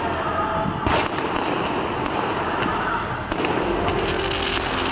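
Aerial fireworks going off: sharp bangs about a second in and again about three and a half seconds in, with smaller pops between them over a steady background hum.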